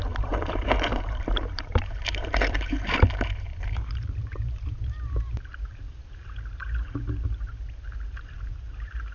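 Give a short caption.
Lake water sloshing and gurgling against a waterproof camera held at the surface beside a paddling dog, over a steady low rumble.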